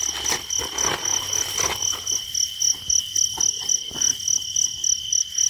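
Night insects chirping in the field: a steady high trill with a second, higher note pulsing about three times a second. Some rustling in the first couple of seconds.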